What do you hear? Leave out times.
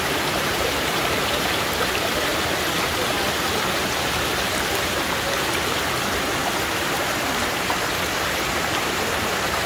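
Water of a rocky stream rushing over boulders and small cascades: a steady, even rush.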